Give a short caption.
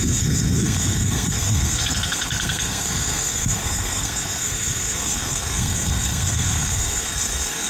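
Night insect chorus: several insects trilling steadily at different high pitches, some in fast pulses.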